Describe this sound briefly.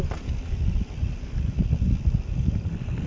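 Mountain bike rolling down a bumpy dirt singletrack, heard from a handlebar-mounted camera: an uneven low rumble of wind on the microphone and the bike jolting over the trail.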